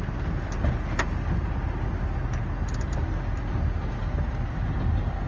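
Belanger in-bay automatic car wash running, heard from inside the car as a steady low rumble of spray and machinery, with a few light ticks about a half and two and a half seconds in.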